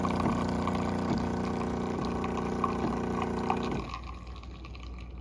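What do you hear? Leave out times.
Jura A1 bean-to-cup espresso machine brewing an espresso into a mug: its pump hums steadily with a regular light ticking over the trickle of coffee from the spout.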